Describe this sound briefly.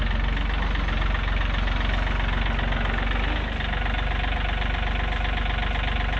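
John Deere compact tractor's diesel engine running steadily as it drives with its front loader raised.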